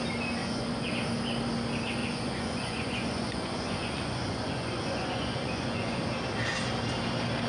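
Outdoor ambience of insects trilling steadily and high-pitched, with a few short chirps in the first few seconds and a faint low steady hum underneath.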